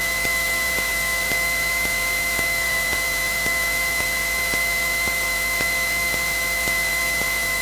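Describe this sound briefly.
Cessna 172N engine and propeller noise heard in the cabin during the final approach.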